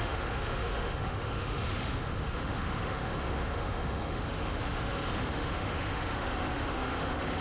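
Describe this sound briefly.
Honda motorbike engine running steadily at cruising speed, with a constant rush of wind and road noise over the on-bike microphone.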